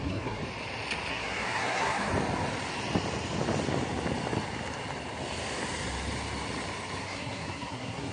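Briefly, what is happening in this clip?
Passenger train's sleeper coaches and car-carrier wagons rolling past on the track: a steady rumble and rush of wheels on rails that swells and eases a few times.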